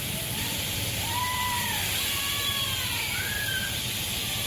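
Loaded coal train rolling past behind a line of trees: a steady rumble and rush of freight cars on the rails. From about one to four seconds in, there are several brief high squeals that rise and fall.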